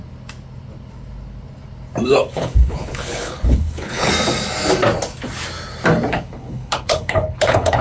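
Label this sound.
handling noise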